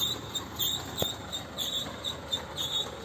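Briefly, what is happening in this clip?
MAN CLA 26.280 concrete mixer truck's diesel engine running.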